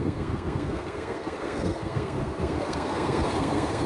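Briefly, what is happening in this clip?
River water rushing over rocks, with wind buffeting the microphone in a steady low rumble.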